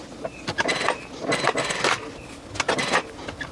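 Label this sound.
sewing machine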